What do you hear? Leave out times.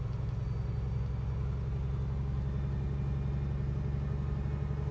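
Heavy truck's diesel engine and road noise droning steadily inside the cab while driving.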